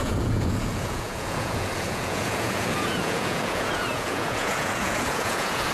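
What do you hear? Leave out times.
Sea waves washing and wind gusting.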